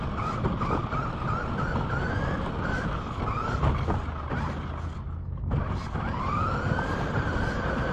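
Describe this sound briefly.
RC car driving on pavement, heard from a camera on board: the motor and gears whine in repeated rising and falling sweeps as the throttle is worked, over a rough rumble of tyres on the path.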